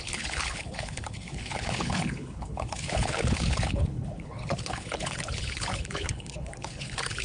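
Soft sand chunks crumbled by hand into a basin of water: crumbs falling and trickling into the water with many small crackles and splashes. About two and a half seconds in comes a louder, deeper slosh as a chunk is dipped in the water.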